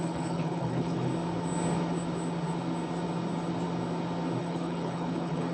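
Steady hum and hiss of a hot air rework station blowing on the logic board, softening the leftover underfill so it can be scraped away.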